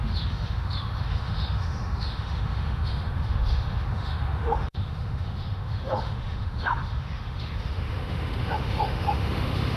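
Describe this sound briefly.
Outdoor rural ambience.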